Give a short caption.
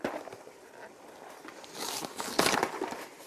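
Dry rigatoni and its cardboard box being handled and emptied into an Instant Pot's steel inner pot: scattered clicks and knocks and a crinkly stretch.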